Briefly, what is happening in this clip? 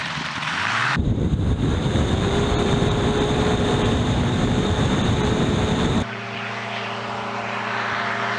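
CFM Shadow microlight's engine and propeller running, the sound changing abruptly several times as the listening position changes.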